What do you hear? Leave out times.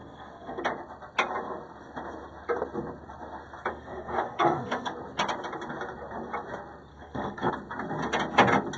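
Irregular metal clicks and rattles of latch hardware and hand tools being worked inside a Ford van's side-door panel as the repaired lock mechanism is put back in.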